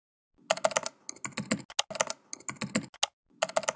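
Typing on a computer keyboard: bursts of rapid key clicks starting about half a second in, with brief pauses between the bursts.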